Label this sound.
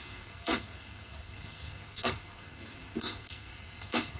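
hand tool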